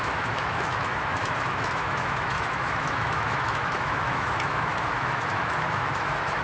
Contención Island Day 4 inner southwest - Walking to the sounds of Contención Island Day 4 Friday January 8th
The Drive Moor Crescent Duke’s Moor Westfield Oaklands Oaklands Avenue Woodlands The Drive
Snow falling
The moor frozen
churned to sculpted mud at the gate
humans as cattle
Walking through snow
step across wet channels
that head down to the burn
stand inside an ivy tree
surrounded by dripping